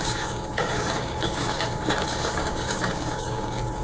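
Wooden spatula stirring and scraping a thick, thickening milk-powder and condensed-milk mixture in a nonstick pan, with a few sharp taps of the spatula against the pan in the first half, over a steady low hum.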